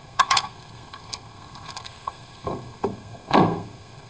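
Small sharp metallic clicks as a straightened paper clip pries a CR2032 coin-cell battery out of its holder on the back of an HMI touchscreen unit: a quick run of three clicks early on, then a few fainter ticks. A louder single knock near the end as the screen unit is set down on the wooden bench.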